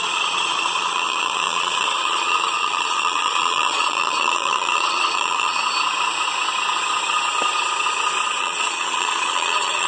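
Radio-controlled hydraulic wheel loader running steadily as it lifts its loaded bucket and dumps dirt into a dump truck.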